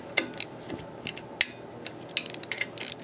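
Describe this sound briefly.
Hand wrench working the oil pan bolts on a Honda R18 engine's aluminium block: scattered metal clicks and clinks of the tool on the bolts.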